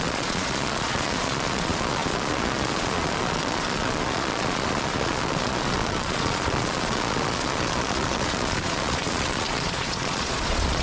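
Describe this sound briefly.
Heavy rain pouring steadily onto a paved lane and the trees around it, a dense, even hiss with no let-up.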